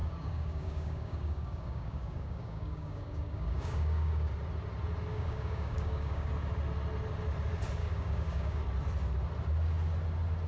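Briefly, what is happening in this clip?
Scania N94UD double-decker bus on the move, heard from the back seats inside the bus: the rear-mounted diesel engine's low, steady drone under road and body noise.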